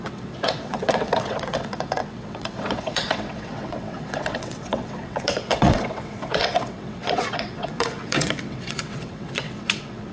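Scattered light clicks and taps as plastic cutting plates and a magnetic platform are handled and fed through a manual Big Shot die-cutting machine, with one sharper knock about five and a half seconds in.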